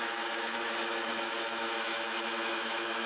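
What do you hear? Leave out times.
Kraken 130 heavy-lift multirotor drone hovering: the steady hum of its many electric motors and propellers, several tones held together over a rushing whir.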